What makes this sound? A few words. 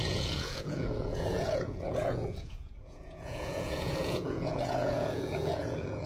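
dog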